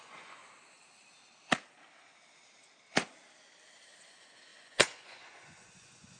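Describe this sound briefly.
A multi-shot firework fired from a hand-held homemade launcher: a faint hiss.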